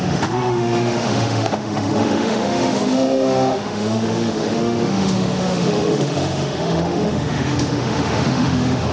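Several off-road race buggies and trucks driving past with their engines revving, the pitch rising and falling as each accelerates by. The sound dips briefly about three and a half seconds in, then the engines carry on.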